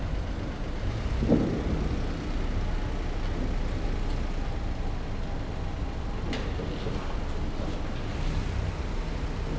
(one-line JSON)
{"title": "Rue Sleidan, Strasbourg, Frankreich - evening, before new years eve", "date": "2019-12-30 19:30:00", "description": "sound recording from the balcony on the second floor. evening, before new year's eve, a few bangs, some traffic, car doors, pedestrians, bells. zoom h6", "latitude": "48.59", "longitude": "7.77", "altitude": "146", "timezone": "Europe/Paris"}